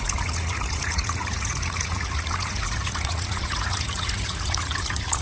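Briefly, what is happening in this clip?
Barrel pond water feature trickling steadily, water splashing into the pond, over a steady low rumble.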